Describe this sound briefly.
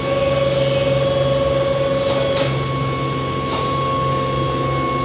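Electric train standing at an underground station platform with its doors open: steady hum with thin steady tones.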